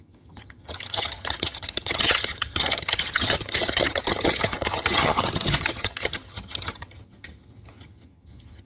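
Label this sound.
card pack wrapper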